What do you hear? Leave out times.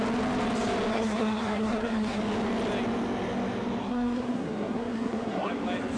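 A pack of winged mini sprint cars racing on a dirt speedway oval, their engines at high revs in a loud, unbroken drone whose pitch wavers up and down as the cars lift and accelerate through the turns.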